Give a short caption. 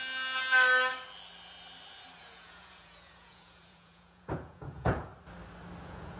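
Palm router with a pattern bit running and cutting wood.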